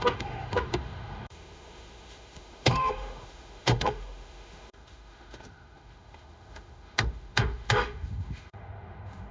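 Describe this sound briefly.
Car horns of several Japanese cars, among them a Lexus, sounded one after another from the driver's seat inside the cabin. Most are short taps and double taps.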